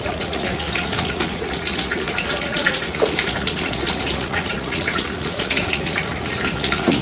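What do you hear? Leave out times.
Curry gravy simmering in a large aluminium pot over a gas burner: a steady hiss, with scattered light clicks and taps of a spoon and ladle.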